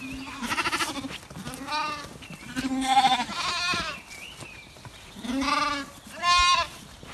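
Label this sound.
lamb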